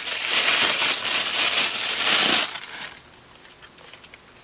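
Packaging crinkling and rustling as a camera body is unpacked from its box, stopping about two and a half seconds in.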